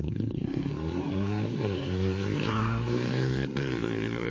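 Small dirt bike engine running hard as the bike rides past close by. Its pitch climbs and then drops twice, and it is loudest as it goes by.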